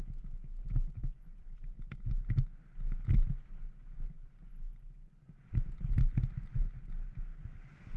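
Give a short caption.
Banshee Legend downhill mountain bike ridden fast down a dirt trail, heard from a GoPro on the rider. Wind rumbles on the microphone and the tyres hiss over the dirt.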